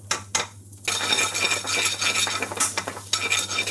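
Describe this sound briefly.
Chopped ginger and garlic frying in hot oil in an aluminium pan: a metal spoon clinks and scrapes against the plate and pan.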